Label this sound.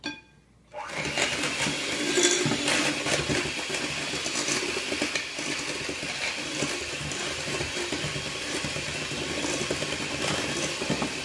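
hand mixer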